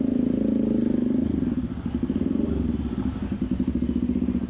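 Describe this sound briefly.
Motorcycle engine running at low speed, heard close up from the rider's own bike.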